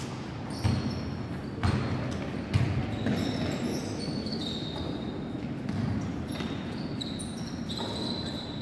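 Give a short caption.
Basketball game sounds on an indoor court: the ball bouncing in irregular thumps on the floor, sneakers squeaking in short high chirps, and players' voices, all with the echo of a large gym hall.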